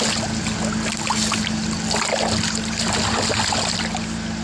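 Water splashing and lapping close to a boat, with scattered small splashes and drips, over a steady low hum.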